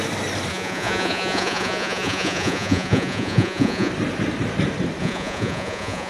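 Steady rushing of a fast, muddy river stream over stones, with a run of low, irregular thumps about halfway through.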